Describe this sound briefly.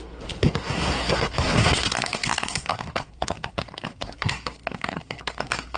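Fingertips and nails tapping on a plastic water bottle with water in it, giving a long run of sharp quick taps. Stretches of crinkling, squeezed plastic come between the taps.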